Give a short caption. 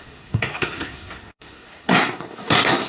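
A few short knocks and scrapes.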